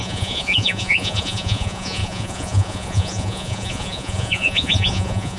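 Birds chirping over a steady rush of running water, with a quick cluster of chirps about half a second in and another near the end.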